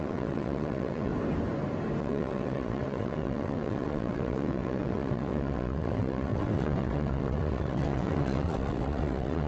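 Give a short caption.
R160A New York City subway car running, heard from inside: a steady rumble of motors and wheels on the rails.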